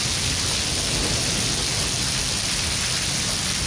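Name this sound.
running water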